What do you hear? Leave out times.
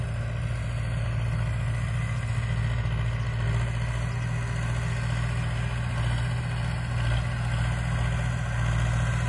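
MTZ (Belarus) tractor's diesel engine running steadily while it pulls a fertiliser spreader across the field.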